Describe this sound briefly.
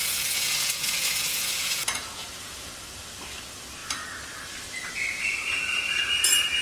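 Vermicelli pakoda batter deep-frying in hot oil in a small pan: a loud, dense sizzle of bubbling oil around the freshly dropped pieces.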